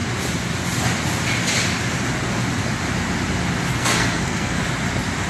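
Steady supermarket background noise: a constant hum and hiss with a few short clicks, the clearest about four seconds in.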